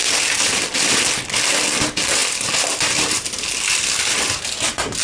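Plastic crinkling and rustling as a zip bag and the small plastic packets of diamond-painting drills are handled and pulled out, with scattered light clicks.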